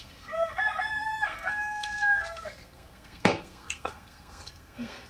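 A rooster crowing once, a call of about two seconds made of two held notes, followed about a second later by a single sharp knock.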